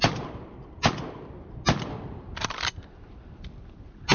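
Shotguns firing a rapid volley of about six blasts in four seconds. Each blast is a sharp report with a short echo, and two of them come close together near the middle.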